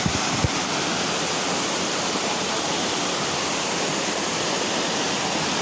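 Steady rush of a cascading waterfall tumbling over rock ledges into a pool.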